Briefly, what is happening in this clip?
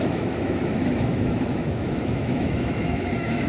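Freight train of flat wagons loaded with lorries rolling past at speed: a steady rumble of wheels on rails, with faint thin squeals now and then.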